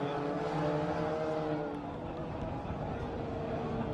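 Several four-cylinder tuner race cars running on a dirt track, their engines overlapping, with the pitch slowly rising and falling in the first couple of seconds.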